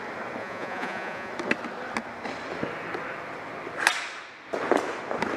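Ball hockey play: sticks clacking and the ball and sticks knocking on the hard court surface in irregular sharp knocks over a steady din, with one louder crack about three and a half seconds in.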